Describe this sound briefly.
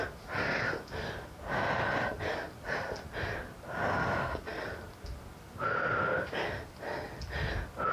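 A woman's heavy breathing while she exercises.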